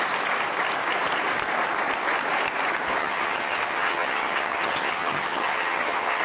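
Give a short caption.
Audience applauding: dense, steady clapping of many hands, close and loud.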